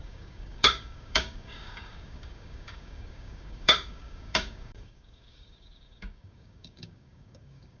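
Click-type torque wrench clicking as it reaches its set torque on a rear axle nut: two sharp double clicks, about three seconds apart.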